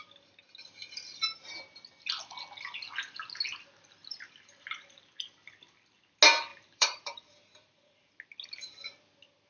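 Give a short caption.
Liquid brine trickling and dripping through a metal funnel into a glass jar, faint and irregular.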